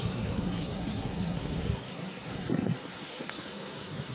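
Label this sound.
engine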